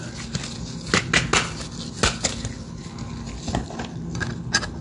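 A trading card being handled into a clear plastic card holder: a few sharp plastic clicks and taps, a quick run of them about a second in and another near the two-second mark, with softer taps and faint rustling after.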